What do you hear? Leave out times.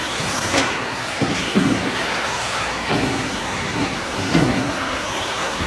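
Electric 1/10-scale 2WD RC buggies with 17.5-turn brushless motors racing: a continuous motor and tyre noise.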